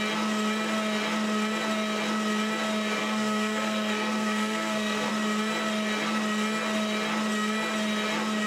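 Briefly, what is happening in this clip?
Kress router spindle on a home-built CNC mill driving a 3-flute 8 mm carbide end mill through aluminium in a side-milling cut: a steady, even whine with a strong low hum and cutting noise over it.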